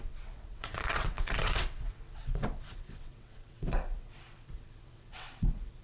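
A deck of oracle cards being shuffled by hand: a quick run of rustling about half a second in, then a few short taps and slides of the cards.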